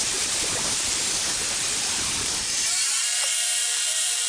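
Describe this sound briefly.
Angle grinder grinding the steel axe head.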